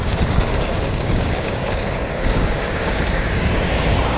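Wind buffeting the microphone: a gusting rumble and hiss.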